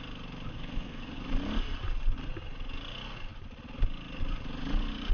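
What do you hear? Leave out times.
Off-road dirt bike engine revving up and down in uneven bursts as the bike climbs a rocky trail.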